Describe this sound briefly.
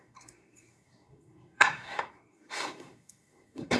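China plate and bowl and a steel plate being handled and set down on a stone counter: about six separate knocks and clatters of crockery.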